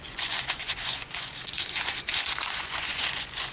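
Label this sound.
paper towel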